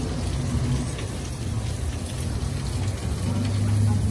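Heavy rain falling steadily, a dense, even hiss of drops.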